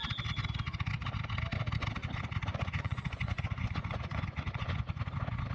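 Fireworks barrage: dense rapid-fire bangs and crackling from low-bursting shells, running together into a continuous rumble. A falling whistle from a whistling firework fades out in the first second.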